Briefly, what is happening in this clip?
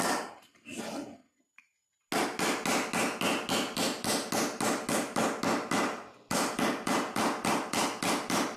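A hammer sinking a tinplate fruit cutout into a hollow carved in a beech block.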